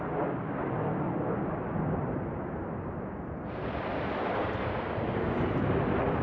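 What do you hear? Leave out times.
Military fighter jets flying low overhead in formation.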